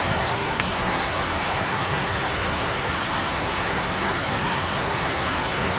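Steady, even outdoor background hiss, with one faint click about a second in.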